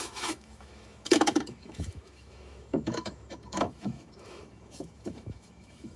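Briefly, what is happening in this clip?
Irregular scraping and knocking on wooden stair treads.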